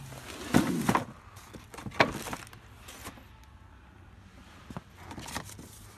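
Plastic wrapping rustling and items being handled in a crate, with several sharp knocks and clatters. The loudest come about one and two seconds in.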